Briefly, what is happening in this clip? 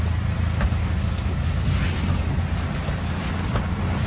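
Auto rickshaw engine running steadily with road and traffic noise, and scattered short clicks and knocks over the top.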